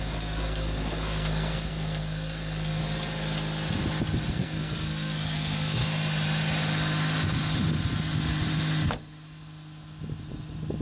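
Mitsubishi Minicab kei truck engine idling steadily, heard close from inside the cab. From about three and a half seconds in there are a few knocks and clatters. About eight and a half seconds in comes a single thump, after which the engine sounds much quieter.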